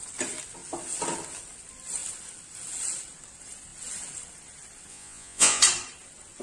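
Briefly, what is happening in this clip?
A steel ladle stirs noodles in hot broth in a steel pan.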